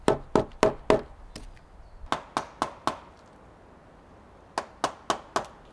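Mallet striking a chisel cutting into a peeled log, sharp knocks in three runs of four to six blows at about three a second, with short pauses between runs.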